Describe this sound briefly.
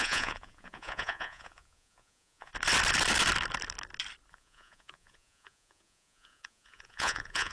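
Loud bursts of crackling, knocking and scraping from a waterproof action camera clipped to the fishing line as it is jostled against a hooked pike and the landing-net mesh during netting.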